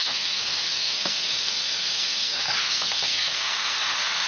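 Aluminium pressure cooker venting steam through its weight valve, which is held open by hand to let the pressure out: a loud, steady hiss that starts suddenly. A few faint clicks sound within the hiss.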